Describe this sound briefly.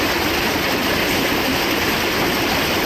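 Stream water rushing steadily, an even unbroken flow.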